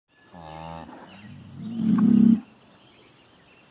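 Highland cattle lowing: a short, low call about half a second in, then a louder, higher call that swells for about a second and stops abruptly a little past halfway.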